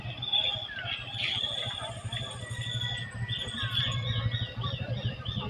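Birds chirping and calling, with a quick run of about half a dozen repeated notes near the end, over a faint low engine hum from motorcycles passing on the road.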